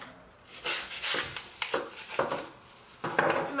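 Floral foam blocks being handled against a plastic pot and their plastic wrapping crinkling as it is peeled off: several short rustles and scrapes, the loudest about a second in and near the end.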